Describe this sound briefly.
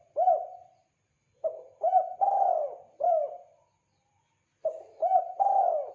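Spotted dove (tekukur) cooing.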